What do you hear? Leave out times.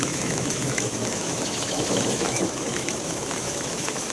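Thunder rumbling in long rolls that swell and fade several times, over steady rain.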